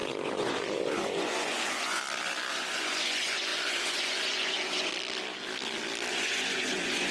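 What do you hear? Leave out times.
Several racing quad (ATV) engines running hard together, their pitches rising and falling as riders work the throttle through the turns.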